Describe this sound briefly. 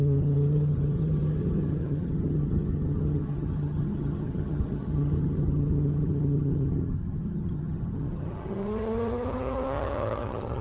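Porsche GT4's flat-six running through a Soul valved exhaust with catted headers, valves open, accelerating hard up through the gears, its pitch climbing and dropping back at each shift. It is heard first from inside the cabin.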